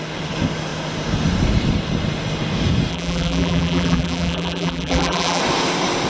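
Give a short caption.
Jet airliner's turbofan engines running on the runway: a steady engine rumble with a faint high whine.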